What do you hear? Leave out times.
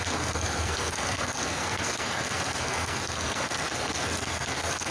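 Steady rain: a continuous hiss with many separate drops pattering throughout.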